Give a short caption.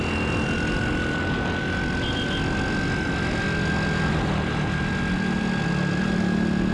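Honda Super Cub 90 motorcycle's small single-cylinder four-stroke engine running on the move, its note climbing slowly and steadily, over a constant rush of noise.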